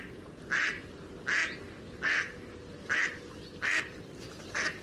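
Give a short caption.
Domestic ducks quacking.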